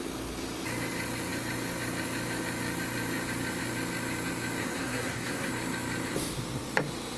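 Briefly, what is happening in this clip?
Electric P-Tex extruder gun running with a steady motor hum as it auto-feeds and lays molten P-Tex into gouges in a ski base, with a few light clicks and taps.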